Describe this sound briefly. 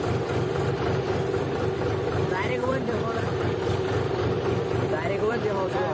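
John Deere tractor's diesel engine running steadily under way, heard from the driver's seat, with a constant hum and low rumble and no change in speed.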